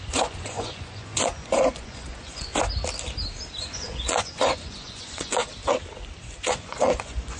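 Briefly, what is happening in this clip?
Large knife chopping leafy greens on a wooden cutting board.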